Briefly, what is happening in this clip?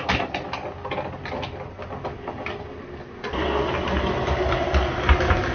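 Hornby OO gauge Class 153 model railcar running on the track: a stream of small clicks and ticks from its wheels on the rails, growing louder.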